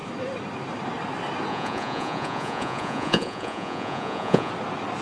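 Steady street background noise with two sharp knocks, about three and four seconds in, the first with a short high ring like metal or glass being struck.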